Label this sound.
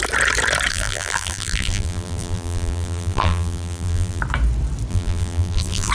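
pouring wine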